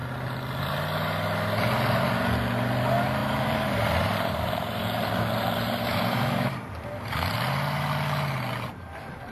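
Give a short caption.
Monster truck engine revving hard and easing off several times as the truck climbs onto and over a mound of crushed cars.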